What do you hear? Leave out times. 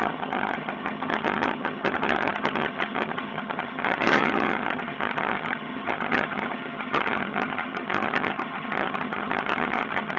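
John Deere LX176 lawn tractor engine running steadily while the tractor pushes snow with its front blade.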